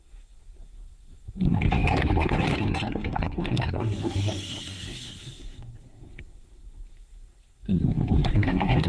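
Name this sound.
scuba regulator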